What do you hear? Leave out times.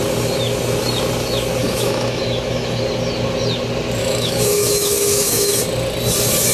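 A power tool running steadily, with several loud stretches of rasping, abrasive noise as it bites into the work.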